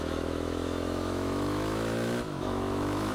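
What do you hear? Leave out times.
Yamaha YFZ450R quad's single-cylinder four-stroke engine running hard, loud through an FMF exhaust with its baffle removed. Its pitch climbs and drops back several times, with short breaks as the revs change.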